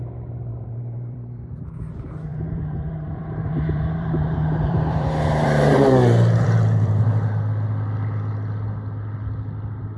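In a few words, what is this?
propeller plane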